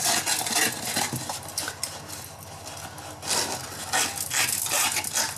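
Cardstock box and satin ribbon being handled close to the microphone: irregular paper rustles and light taps as the ribbon is worked back through the punched holes, with a quieter spell in the middle.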